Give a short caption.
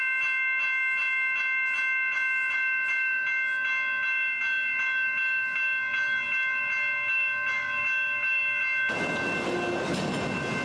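Freight train rolling by with a loud, steady, high-pitched squeal made of several held tones.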